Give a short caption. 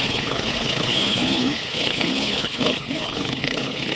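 Several enduro dirt bike engines running at close range, revving hard with the pitch swinging up and down repeatedly as the riders work their bikes through mud.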